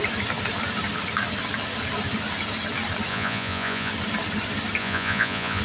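A pot of pork soup bubbling at a steady boil, with small pops scattered over a low, even hiss.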